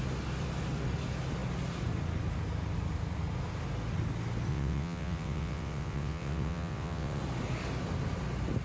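A motor vehicle's engine running steadily while moving, a low rumble with road noise and wind on the microphone.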